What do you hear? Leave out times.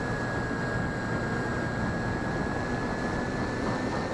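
Model airplane's motor and propeller running steadily in flight, heard from on board: a whine that drifts slowly up and down in pitch as the autopilot works the throttle, over heavy wind rush across the microphone.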